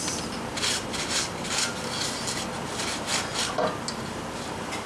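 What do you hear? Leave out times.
Cloth rag rubbing over a wooden bar clamp in short scratchy strokes, with a few sharp clicks in between.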